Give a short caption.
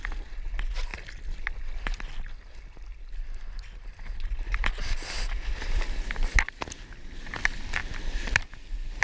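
Ocean whitewater splashing and sloshing around a surfboard while a surfer paddles by hand, with arm strokes slapping the water, picked up close by a mouth-mounted action camera over a steady low rumble.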